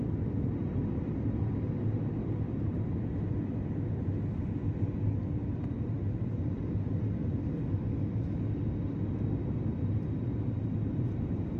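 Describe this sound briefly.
Jet airliner's engines running steadily during the climb after takeoff, heard inside the passenger cabin: an even low rumble with a few faint thin tones above it.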